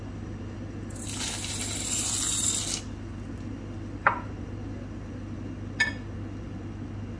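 Dry homemade vermicelli poured from a small tea glass into a pot of lentil soup: a hissing rush of about two seconds. Then two short sharp clicks, under two seconds apart.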